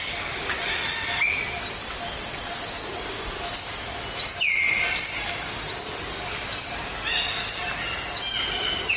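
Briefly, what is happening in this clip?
Forest ambience.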